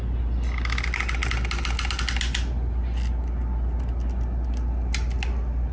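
Hot glue gun's trigger being squeezed to feed the glue stick: a quick run of clicks for about two seconds, then a few scattered clicks, over a steady low hum.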